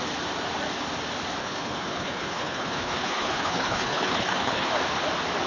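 Steady wash of surf on a beach, an even hiss of waves that swells slightly in the middle.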